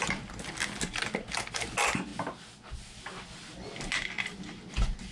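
Hands fitting a rubber RC truck tire and wheel onto its hub: scattered light clicks and knocks of plastic and rubber being handled, with one sharper knock about one and a half seconds in and a dull thump near the end.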